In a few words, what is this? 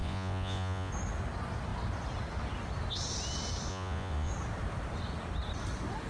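bird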